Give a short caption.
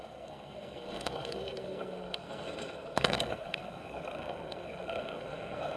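Bicycle riding along pavement, heard from its handlebars.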